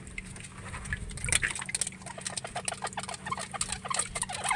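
A caught needlefish thrashing and being handled in shallow water in a wooden boat's hold: quick irregular splashes and small knocks, getting busier about one and a half seconds in.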